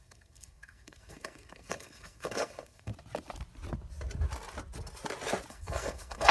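Hands rummaging in a cardboard box: cardboard flaps rustling and scraping, and objects inside knocked and slid about, growing busier after the first couple of seconds, with a sharp knock near the end.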